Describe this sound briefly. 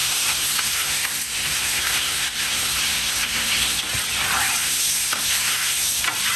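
Food sizzling on a hot flat-top iron griddle, with scattered clicks and scrapes of metal utensils on the plate.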